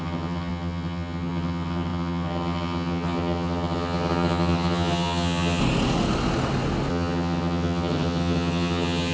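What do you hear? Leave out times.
Road traffic: motor vehicles going past with a steady low engine hum, swelling as a couple of them pass.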